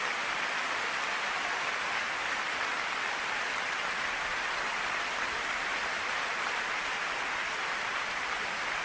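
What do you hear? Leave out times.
A large audience applauding steadily.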